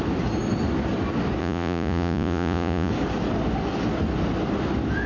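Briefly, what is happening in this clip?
Ride noise heard inside an R179 subway car running at speed: a steady, low-heavy noise of wheels on rail, with a few faint, brief squeaks.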